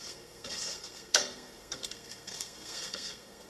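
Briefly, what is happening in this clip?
Spoon stirring a stockpot of boiling wort while hop pellets are added from a bag: irregular scraping and rustling.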